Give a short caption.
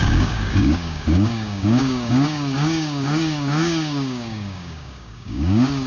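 Benelli 302R's 300 cc inline twin-cylinder four-stroke engine revved in neutral.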